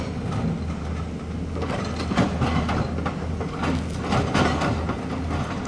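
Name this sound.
hydraulic breaker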